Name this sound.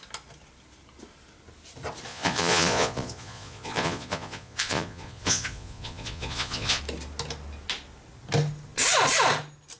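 air tool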